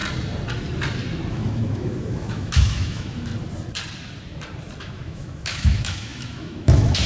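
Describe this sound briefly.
Kendo bout: bamboo shinai clicking against each other and bare-foot stamps thudding on the hall floor, several times.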